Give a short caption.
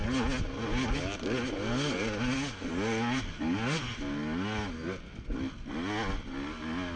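KTM 200 two-stroke enduro motorcycle engine revving up and down over and over as it is ridden over rough ground, with rattles and knocks from the bike.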